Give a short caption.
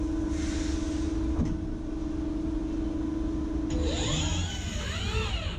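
Servo motors of a lathe's integrated robot arm whining as the arm moves.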